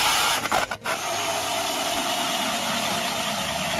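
Cordless drill driving an ice auger through lake ice: a steady motor noise mixed with the sharp new blades shaving ice, with a brief break about a second in.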